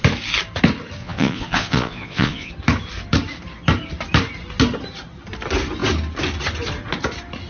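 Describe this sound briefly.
Basketball dribbled on an asphalt driveway.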